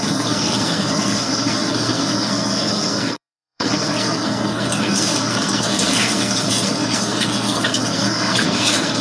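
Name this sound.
background noise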